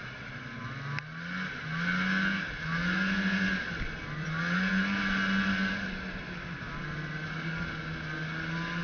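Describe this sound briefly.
1980 Arctic Cat Panther 440 fan-cooled two-stroke snowmobile engine under way, its pitch rising and falling in short throttle pulls.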